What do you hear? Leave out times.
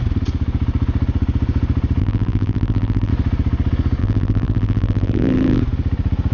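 Dirt bike engine running steadily at low revs, with a few sharp knocks.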